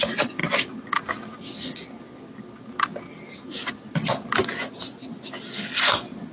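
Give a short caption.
Baseball trading cards being flipped through by hand: faint irregular slides and clicks of card against card.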